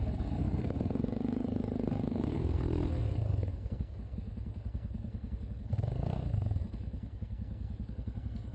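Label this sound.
ATV engine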